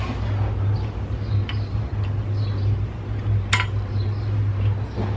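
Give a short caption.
Metal hand tools clinking and tapping at irregular intervals on the cylinder head bolts of a Fiat Ducato 1.9 diesel as they are angle-tightened a further 90 degrees, over a steady low hum.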